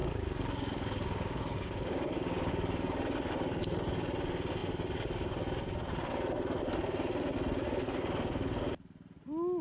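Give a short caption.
Mini bike's small single-cylinder engine running hard under load on a rocky trail climb, heard from the rider's seat.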